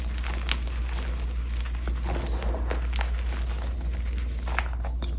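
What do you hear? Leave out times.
Soft blocks of dyed gym chalk being crumbled and crushed by hand, with a dense crunching and crackling and a few sharper snaps as pieces break.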